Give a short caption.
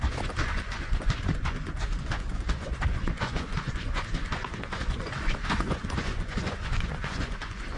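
Mountain bike travelling along a sandy dune track: a steady stream of irregular clicks and rattles from the bike over a low rumble.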